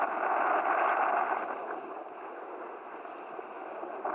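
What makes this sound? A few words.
board on water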